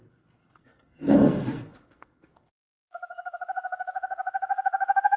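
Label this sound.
bear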